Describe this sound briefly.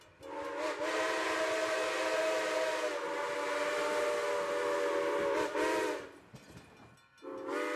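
Grand Trunk Western six-chime steam whistle on Black River & Western locomotive No. 60, blowing a series of long chord blasts with a couple of short toots in between. Each blast sags slightly in pitch as it cuts off.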